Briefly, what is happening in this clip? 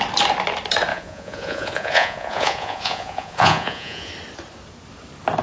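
Clicks, taps and rustling from takeout containers and food wrapping being handled.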